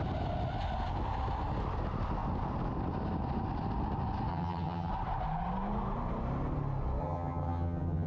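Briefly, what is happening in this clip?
Drift car engine revving up and down again and again, with its tyres squealing as it slides.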